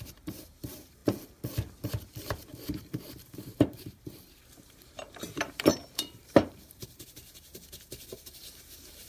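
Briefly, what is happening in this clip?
Handling and rag-wiping of a metal air-drill housing on a workbench: scattered knocks, clinks and rubbing.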